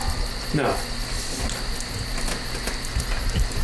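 Steady high, cricket-like insect chirring, with two brief soft rustles about a second and nearly two seconds in.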